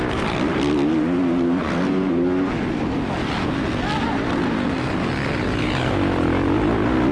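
Onboard sound of a 450cc four-stroke motocross bike racing, its engine revs rising and falling again and again as the throttle is worked over the rough track. Wind noise underlies it.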